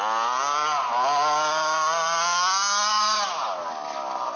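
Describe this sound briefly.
Nitro RC monster truck's small glow-fuel two-stroke engine running at high revs, its pitch rising and falling over and over as the throttle is opened and backed off.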